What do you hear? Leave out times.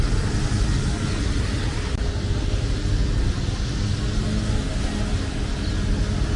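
Road traffic: car engines running steadily on the street.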